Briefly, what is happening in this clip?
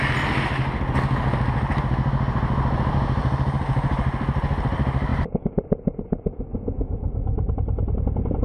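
Motorcycle engine running at speed from the riding bike's point of view, its pitch rising and falling as the throttle is worked, over a rush of wind.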